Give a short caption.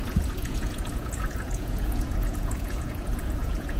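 Water trickling and dripping into a small pond, a steady trickle with many small drips.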